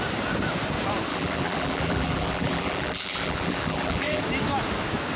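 Steady rushing noise of the Bhote Koshi river's whitewater and wind, with faint distant voices and a brief hiss about three seconds in.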